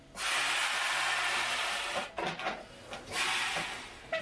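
A party balloon being blown up by mouth: two long, hard blows of breath rushing into it, with a short pause to breathe in between.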